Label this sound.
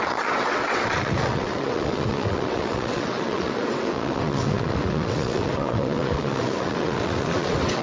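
applause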